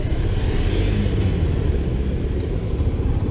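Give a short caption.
Motorcycle engine running as the bike rides at low speed, under a steady low rumble.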